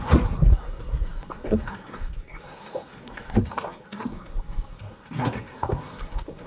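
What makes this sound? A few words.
waves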